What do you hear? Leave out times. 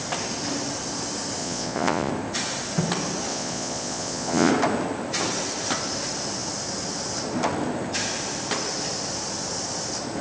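Soap stamping machine running through its cycle.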